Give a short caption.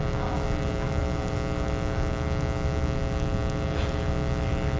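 Steady electrical mains hum with a buzzy stack of overtones, at a low, even level.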